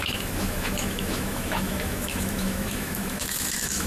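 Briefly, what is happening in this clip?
Close-miked eating of crispy breaded fried food.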